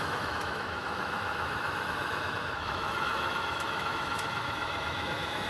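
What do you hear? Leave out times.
Radio-controlled model trucks running, with a mechanical whine from their motors and gearing that slowly rises and falls in pitch.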